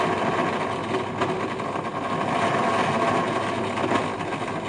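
Electric frozen-bowl ice cream maker running with a steady hum, its motor turning the paddle as the blended mixture is poured in.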